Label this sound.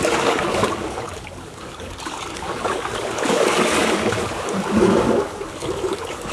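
sea waves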